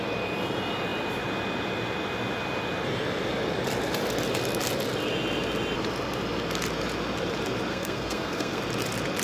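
Steady whooshing hum of a running LED projector's cooling fan, with a few light clicks in the second half.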